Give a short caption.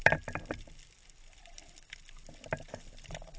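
Underwater ambience through a GoPro's waterproof housing: a low hiss with scattered faint crackling clicks while the diver lies still on the bottom.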